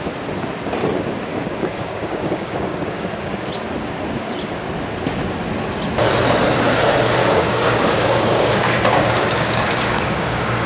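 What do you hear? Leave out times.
City street ambience with a faint steady hum.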